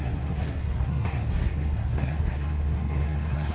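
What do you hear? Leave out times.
KiHa 40-series diesel railcar running at speed, heard from inside the car.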